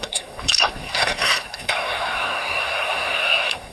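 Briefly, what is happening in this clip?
Tool change on a milling machine: metal tooling clicking and clinking as it is handled, between short runs of steady mechanical whirring.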